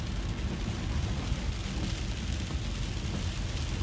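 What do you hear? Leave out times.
Cab of a VW T4 campervan driving on a wet road in rain: a steady low engine and road rumble with the hiss of tyres on wet tarmac and rain on the windscreen.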